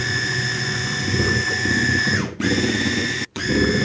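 Electric hand mixer running at speed, its beaters churning thick chocolate cake batter in a glass bowl: a steady high motor whine over a low churning sound. It cuts out briefly twice, about two and a half and three and a half seconds in, then runs on.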